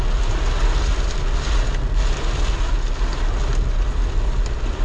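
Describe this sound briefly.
Strong thunderstorm wind blowing across the microphone: a loud, steady rushing noise with deep buffeting rumble.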